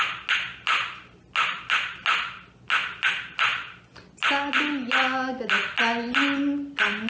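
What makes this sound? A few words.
wooden spoons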